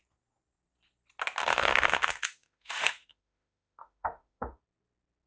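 A deck of cards being shuffled by hand: a rustling shuffle of about a second, a shorter second shuffle, then three short quick snaps of the cards.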